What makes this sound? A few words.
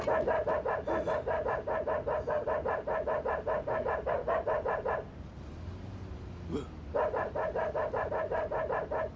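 dog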